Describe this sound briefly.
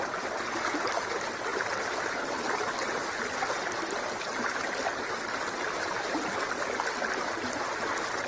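Small snowmelt stream running over stones.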